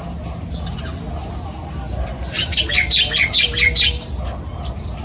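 A bird calling: a quick run of about eight sharp notes lasting under two seconds, a little before the middle, over a steady low outdoor rumble.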